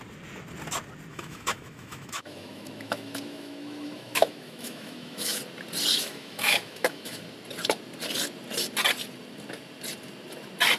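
A trowel scraping and stirring wet cement mortar in a mixing pan: a run of short, gritty scrapes, roughly one or two a second.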